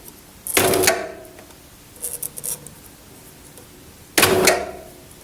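Aluminium roller shutter curtain being wound up by its tubular motor: two loud metallic clattering clunks, about a second in and about four and a half seconds in, with faint ticking between them.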